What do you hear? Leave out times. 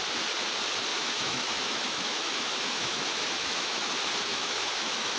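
Fast-flowing, silt-laden mountain river rushing over a rocky bed: a steady, unbroken rush of water.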